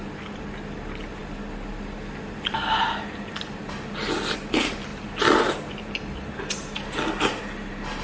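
Noodles slurped from a bowl of spicy mala tang broth: several short, loud slurps, the loudest about four and a half to five and a half seconds in, with quieter wet chewing between them.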